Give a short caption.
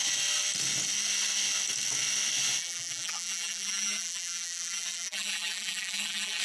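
K'NEX motor whining steadily as it drives the plastic gears and crank of a stair-arm ball lift. The plastic parts click and rattle as the arms step the balls upward.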